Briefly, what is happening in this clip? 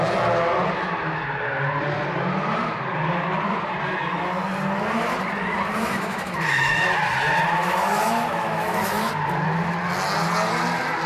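Two Subaru drift cars sliding in tandem, their engines revving up and down with tyre squeal throughout.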